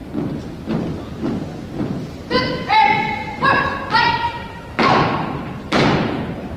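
A squad of drill cadets marching in step on a hardwood gym floor, footfalls about twice a second, then a string of short shouted calls, then two loud stomps a second apart as the squad halts, ringing in the hall.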